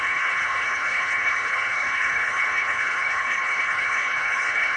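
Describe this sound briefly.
Steady, unchanging static hiss confined to a narrow middle band of pitch, with no other sound in it.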